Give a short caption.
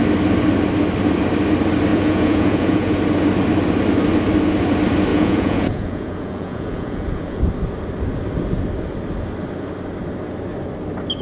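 Steady mechanical drone of machinery running on an airfield flight line, with one constant low tone, plus wind on the microphone.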